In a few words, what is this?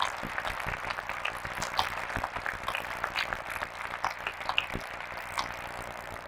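applause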